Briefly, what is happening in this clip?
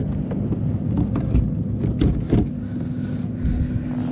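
Knocks, clicks and rattles of a fish and gear being handled aboard a fishing kayak.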